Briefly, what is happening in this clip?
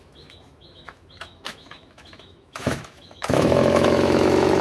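Birds chirping faintly.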